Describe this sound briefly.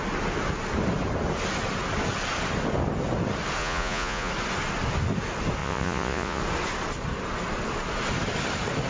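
Hurricane-force wind and heavy rain blowing in strong gusts, buffeting the microphone.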